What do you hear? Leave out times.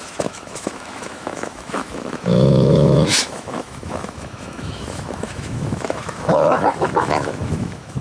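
Gray wolves growling and snarling in short bouts during a dominance interaction.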